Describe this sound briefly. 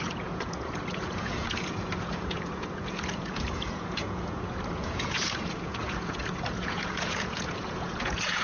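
Water slapping against the hull of a small wooden outrigger boat, with scattered light knocks and clicks from the boat and line, over a steady low hum.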